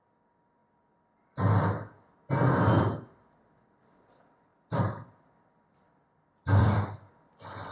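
A video's soundtrack played through loudspeakers comes out in about six short fragments, each starting and cutting off abruptly with gaps between them, as the online playback stalls and will not run properly.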